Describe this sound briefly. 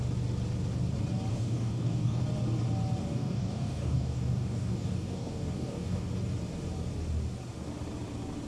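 Mercedes-Benz Citaro Facelift G articulated bus's diesel engine heard from inside the passenger cabin.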